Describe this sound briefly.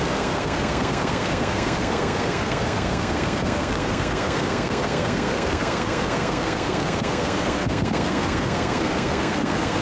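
A steady rushing noise.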